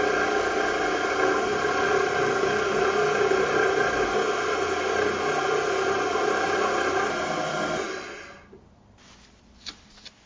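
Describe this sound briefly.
Small milling machine's spindle switched on, running with a steady whine as a small end mill cuts a slot into a tiny brass block.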